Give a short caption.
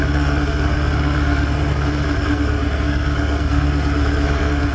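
Rotec R3600 nine-cylinder radial engine of a Hatz Classic biplane running steadily in flight, heard from a camera mounted out on the wing in the propeller slipstream. The engine note holds constant, without revving up or down.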